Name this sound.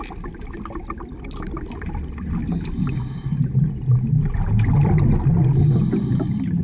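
diver bubbles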